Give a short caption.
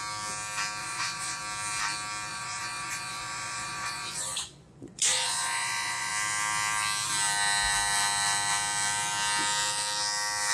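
Electric hair clippers buzzing steadily while cutting hair.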